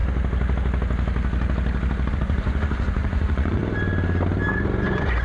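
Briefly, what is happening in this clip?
Can-Am Renegade ATV engine revving up and down in repeated bursts under load as it crawls over rocks through a stream gully.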